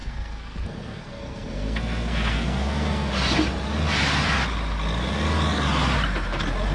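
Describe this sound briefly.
Mahindra Thar SUV engine under load as it crawls over a rock ledge, the revs rising and falling unevenly.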